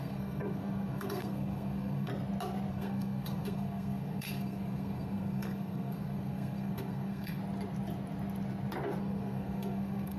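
Steel ladle clinking and scraping against a steel cooking pot and a glass serving dish while curry is scooped out: a few scattered sharp clicks. A steady low hum runs underneath.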